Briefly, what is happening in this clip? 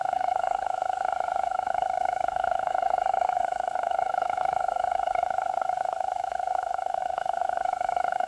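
Western green toad (Bufo debilis insidior) mating call: one long trill played back at a quarter of normal speed, which lowers its pitch and slows the trill rate.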